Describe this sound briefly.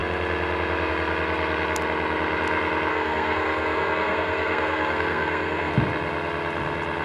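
Paramotor engine and propeller droning steadily overhead.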